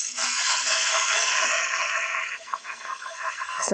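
Wet, clay-covered hands rubbing over the slurry on a spinning pottery wheel head, a steady hissing swish that fades out about two and a half seconds in.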